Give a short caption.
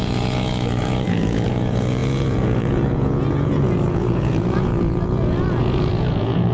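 Small pit bike engines running and revving as the bikes race, their pitch rising and falling with the throttle.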